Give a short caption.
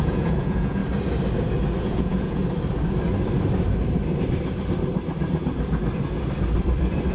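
Freight train cars, tank cars and covered hoppers, rolling past close by: a loud, steady rumble and clatter of steel wheels on the rails.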